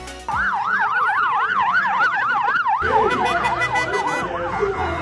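Police escort siren in a fast yelp, its pitch rising and falling about three times a second. Near the end it settles into a steady held tone.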